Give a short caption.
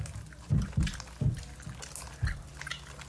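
Handling noise: several low knocks and thumps close together.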